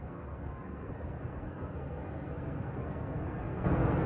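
Low, steady engine drone, slowly growing louder and stepping up in level near the end.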